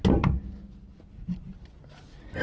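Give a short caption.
A heavy steel dually rear wheel is pulled off the hub studs and handled.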